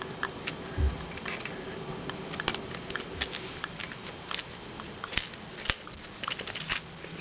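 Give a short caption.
Bare hard drive and plastic drive frame being handled and pushed together: scattered light clicks and taps of plastic and rubber as the drive is worked into its rubber mounts.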